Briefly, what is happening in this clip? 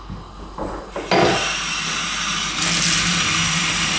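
Plastic food packets crinkling and rustling as they are handled, torn open and shaken, in repeated short bouts.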